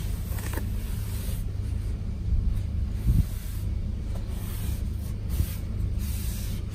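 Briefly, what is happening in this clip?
Cloth wiping and rubbing along shelf surfaces, with faint rustling and a few light knocks as items on the shelf are touched.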